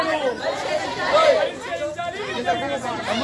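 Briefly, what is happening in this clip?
A group of children's voices talking and calling out over one another, with no single clear speaker.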